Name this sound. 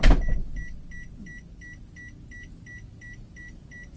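car chime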